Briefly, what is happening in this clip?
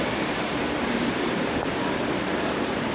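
Steady outdoor background hiss.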